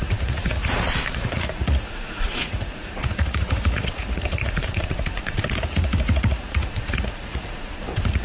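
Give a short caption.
Typing on a computer keyboard.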